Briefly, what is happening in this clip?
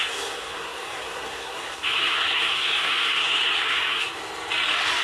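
Radio-controlled Tiger I model airsoft tank driving on its tracks over a cushion: its geared electric drive whirring and grinding in three loud spells, dropping to a quieter, steadier hum between them.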